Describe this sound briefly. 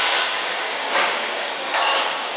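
Steady workshop background noise with about a dozen irregular knocks and clanks.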